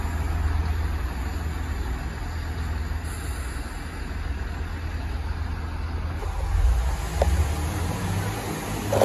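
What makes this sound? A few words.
diesel train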